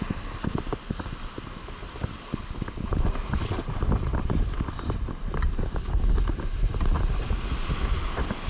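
Small breaking waves and shallow whitewater washing and splashing right at the microphone, with wind buffeting it. The splashing and low buffeting grow heavier from about three seconds in.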